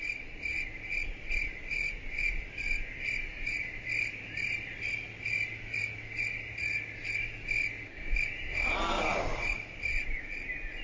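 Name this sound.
cricket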